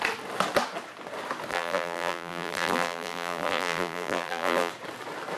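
Latex twisting balloons squeaking and rubbing against each other and the hands as a balloon sculpture is twisted and handled, with irregular sharp squeaks and creaks several times.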